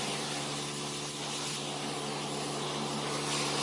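Pressure washer running steadily: a motor drone under the loud hiss of the high-pressure water jet spraying onto concrete.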